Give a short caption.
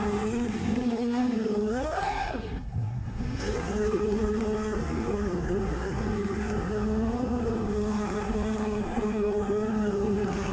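The brushless motors and propellers of a freestyle FPV quadcopter whine steadily.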